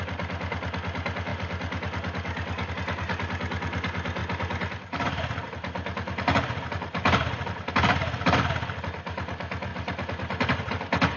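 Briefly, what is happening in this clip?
Yamaha Sniper FI 150's liquid-cooled single-cylinder four-stroke engine running on its newly fitted spark plug: it idles with an even rapid beat.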